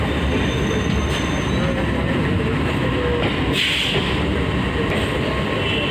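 Train running along the track, heard at an open doorway: a steady loud rumble of wheels on rails, with a brief hiss about three and a half seconds in.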